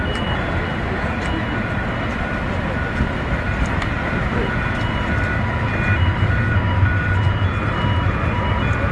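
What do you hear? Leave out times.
Emergency vehicle siren sounding in repeating dashed tones.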